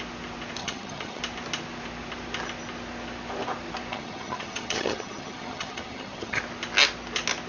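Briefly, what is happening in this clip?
Scattered clicks and plastic rattles as a plastic voltage-meter box is handled and fastened to a seat frame with zip ties. The sounds come at irregular intervals.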